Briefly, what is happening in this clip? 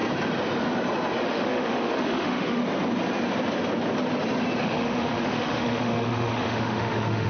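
BNSF freight train of covered grain hopper cars rolling past on steel wheels.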